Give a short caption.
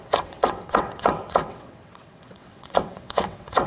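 Chef's knife slicing green and red chili peppers on a wooden cutting board.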